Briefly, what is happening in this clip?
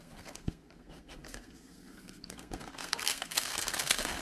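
Grocery packaging crinkling and rustling as produce is handled and unpacked on a table, with a few light knocks.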